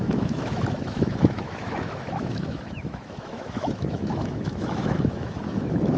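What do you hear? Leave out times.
Water rushing and splashing along the hull of a sailing kayak under way in choppy water, swelling and easing as it meets the waves, with wind buffeting the microphone.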